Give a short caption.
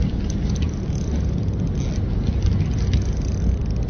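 Fishing reel being cranked in spells, a fast run of small clicks from its gears, over a low rumble.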